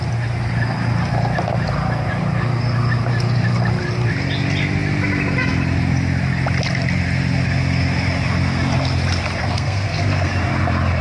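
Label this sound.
water splashing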